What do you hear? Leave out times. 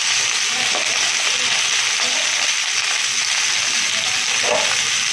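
Bacon-wrapped beef tenderloin steaks sizzling steadily in a hot skillet on a gas burner.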